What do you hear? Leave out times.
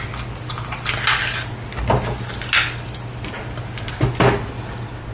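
A paring knife cutting and coring crisp raw green bell peppers: scattered sharp snaps and clicks as the firm flesh and stems crack and the knife taps the cutting board, over a steady low hum.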